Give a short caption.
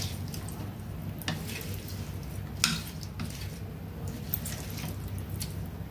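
Wooden chopsticks mixing sliced meat on a plate, with scattered sharp clicks as they tap the plate, over a steady low hum.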